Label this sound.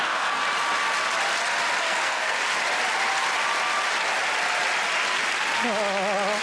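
audience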